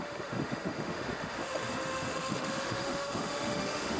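Sur Ron electric dirt bike on a 72-volt battery near its top speed: the motor and drivetrain give a steady high-pitched whine, with heavy wind buffeting on the microphone.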